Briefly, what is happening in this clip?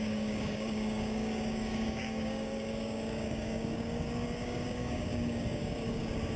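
Sport motorcycle engine running at high revs at speed on a race track, heard from on board under heavy wind noise on the microphone. The engine note holds fairly steady with slight dips.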